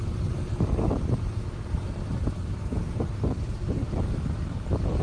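Bucket truck's engine running steadily under hydraulic load, driving the aerial boom as it extends to full reach, with a dense low rumble and irregular small knocks.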